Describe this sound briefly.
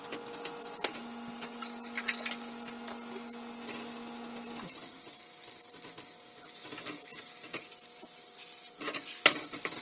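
Marinated beef slices sizzling in a hot oiled nonstick wok as they are stirred with a spatula.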